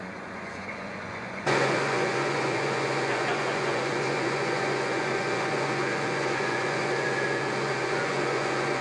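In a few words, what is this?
hovercraft engine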